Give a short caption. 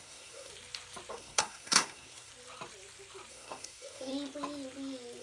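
Meat sizzling on a hot barbecue griddle pan as it is turned with metal chopsticks.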